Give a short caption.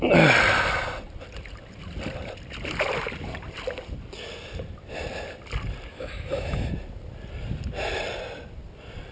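Water sloshing and splashing around a landing net held in the water beside a boat while a fish is handled in it, in a run of short splashes.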